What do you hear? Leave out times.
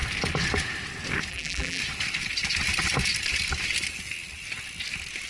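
Mountain bike ridden over cobbled steps and a dirt trail: the bike rattling with many sharp knocks from bumps over a steady rough tyre and rushing noise.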